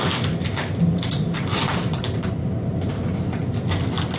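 A plastic-wrapped pack of trading-card sleeves crinkling and crackling in the hands as it is worked open, in irregular clicks several times a second.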